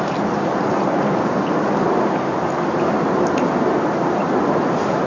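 Steady outdoor background noise with a few faint, soft clicks scattered through it.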